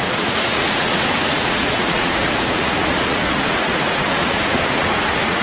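Steady, even hiss of background noise that does not change, with no bird calls or other distinct sounds.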